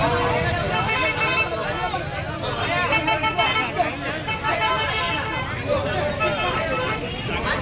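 Many people talking at once in a crowd, over steady street traffic noise, with a vehicle horn sounding briefly around the middle.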